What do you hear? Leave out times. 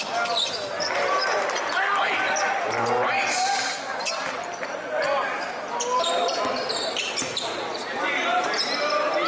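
Basketball dribbled on a hardwood gym floor, with voices of players and crowd echoing through a large gym.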